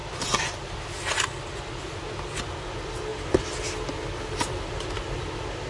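Light handling of paper cards: two brief rustles about half a second and a second and a quarter in, then a few faint taps with one sharper click in the middle, over low hiss.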